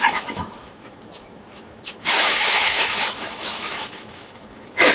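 Takeout packaging handled at the table: a few small clicks, then about a second of loud rustling, and a shorter rustle near the end.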